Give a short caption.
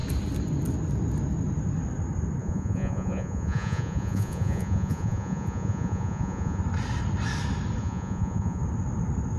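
Outdoor background: a steady low rumble with a faint steady high-pitched tone, and a few brief faint hissy sounds and distant voices.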